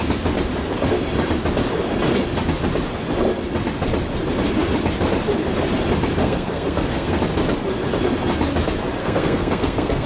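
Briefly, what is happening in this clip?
CPKC freight train's cars rolling past: a steady rumble of steel wheels on rail, with irregular clicks and clacks.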